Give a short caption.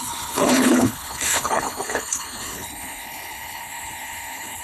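Small metal clinks as tweezers and silver chain links are handled on the soldering block.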